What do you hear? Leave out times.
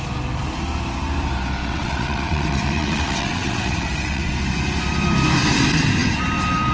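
Cat 299D3 XE compact track loader's diesel engine running steadily, growing louder as the machine comes closer.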